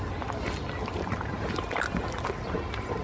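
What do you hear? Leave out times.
A goat chewing close by.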